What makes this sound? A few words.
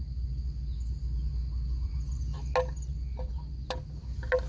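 water buffalo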